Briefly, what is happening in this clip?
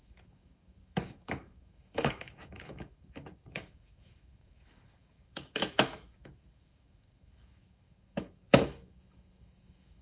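Clear plastic storage boxes and small objects being set down and shifted on a desk: scattered knocks and clacks, a few sharper ones, with quiet handling noise in between.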